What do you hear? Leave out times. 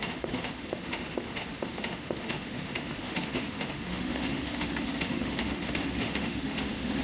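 Sewing machine stitching free-hand embroidery through fabric in a hoop.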